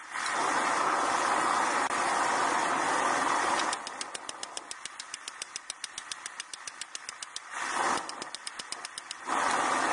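A hand hammer striking hot steel on an anvil in rapid blows, several a second, as the Allen wrench is forged into a knife blade. A loud steady rushing noise comes and goes under the strikes.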